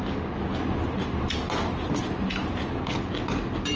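Metal spoon scraping and clinking against a stainless steel bowl while scooping food, in a run of light clicks. A sharp clink comes about one and a half seconds in, and a short ringing clink near the end.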